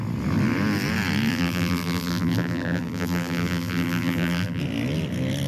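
Motocross dirt bike engines racing on the track, their pitch rising and falling as the riders rev and shift through the turns.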